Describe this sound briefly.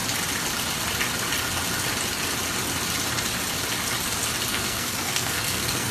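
Steady heavy rain falling on a lawn, an even hiss of drops.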